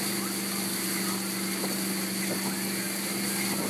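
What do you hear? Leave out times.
Tow boat's engine running at a steady drone.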